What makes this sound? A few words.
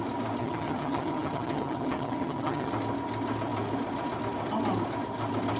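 sewing machine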